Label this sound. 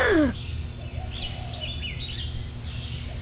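nature ambience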